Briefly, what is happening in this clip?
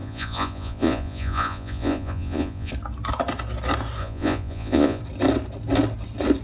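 Frozen cola ice bars being bitten and chewed.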